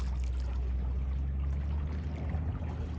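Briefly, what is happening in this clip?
Seawater washing and trickling among the jetty rocks, with a steady low rumble under it.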